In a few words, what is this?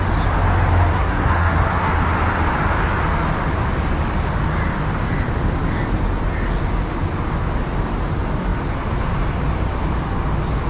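crow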